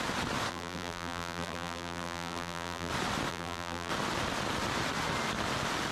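Torrential rain pouring down from a large-scale rainfall simulator: a dense, steady hiss of heavy downpour with no let-up.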